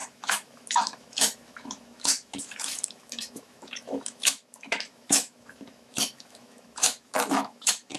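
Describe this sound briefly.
Hands squeezing and kneading a foamy slime of clear slime mixed with a fizzing bath bomb. Wet squishing comes with many irregular sharp pops from trapped air bubbles bursting, and with a few longer squelching spells.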